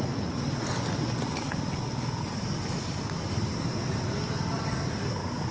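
Steady high-pitched insect drone of forest ambience, with a few faint clicks about a second in and again around three seconds in.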